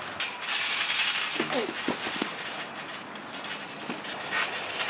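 Scuffling and crackling noise from people wrestling, with a short voice sound, like a grunt, about two seconds in.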